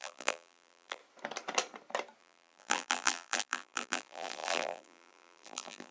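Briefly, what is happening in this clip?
Steel kalimba tines and metal hardware clicking and scraping against a 3D-printed plastic body and wooden bridges as the tines are fitted under the holding bar.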